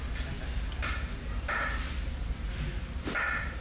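Plates and utensils clinking against each other and the stainless-steel counter a few times, short ringing knocks, over a steady low hum.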